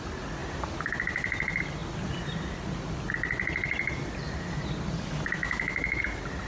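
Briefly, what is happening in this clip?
An animal call.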